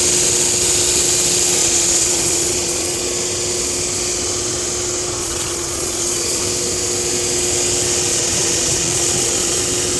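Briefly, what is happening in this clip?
Belt grinder running with a steady motor hum.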